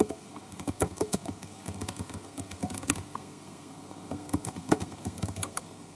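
Typing on a computer keyboard: two runs of quick key clicks with a short pause between them, stopping about a second before the end.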